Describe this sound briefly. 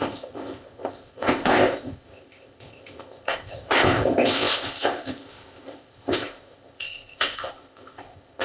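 Metal bolts and an Allen key being handled and worked into a wooden table frame.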